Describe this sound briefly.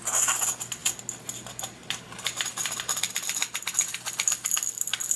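Gold flakes and small nuggets sliding off a plastic gold pan into a small brass weighing pan, a quick patter of tiny metallic clicks with a high hiss of grains sliding.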